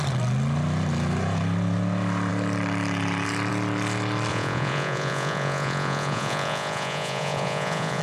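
Mega truck engine running hard at high revs, its pitch dipping and climbing as the throttle is worked. It climbs steadily, drops briefly about six seconds in, then climbs again before falling away near the end.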